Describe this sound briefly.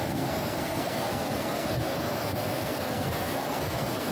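Water rushing steadily over a low weir and through concrete blocks in a shallow river.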